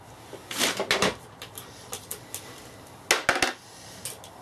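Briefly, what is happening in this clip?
Cordless impact wrench hammering out the bolts of a gearbox casing. It comes in several spells.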